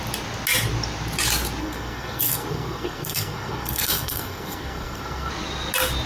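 A steel spoon stirring fish pieces through a thick masala marinade in a stainless steel bowl. There are a few sharp clinks of spoon against bowl, the loudest about half a second in, with soft wet scrapes between them.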